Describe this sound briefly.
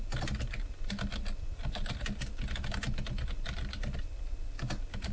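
Continuous typing on a computer keyboard: a fast, uneven patter of key clicks at around 45 words a minute, over a steady low hum.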